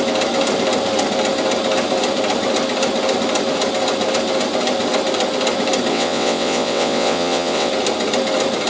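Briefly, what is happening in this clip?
Brother LS14 electric sewing machine running a straight stitch, motor and needle going at a steady rhythm.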